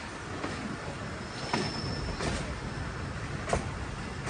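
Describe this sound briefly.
Passenger train pulling out of a station.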